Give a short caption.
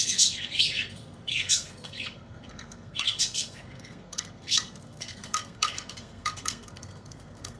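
Budgerigars chattering and squawking in about four bursts, with many quick clicks between them from beaks pecking at soaked corn in a plastic dish.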